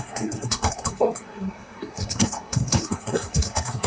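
Typing on a computer keyboard: a fast, irregular run of key clicks, briefly thinning out about halfway through.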